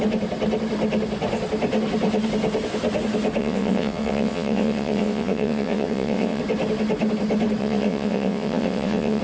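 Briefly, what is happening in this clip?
Dolgoch, the Talyllyn Railway's narrow-gauge 0-4-0 well-tank steam locomotive, running with its train, heard from aboard: a steady mechanical rumble with a low hum under it, even throughout.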